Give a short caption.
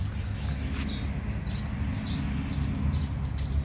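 Insects drone steadily at a high pitch in the orchard.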